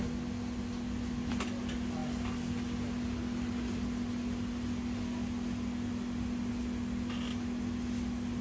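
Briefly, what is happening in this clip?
A steady motor hum holding one low tone, like a fan or blower, with a few light clicks and taps scattered through it.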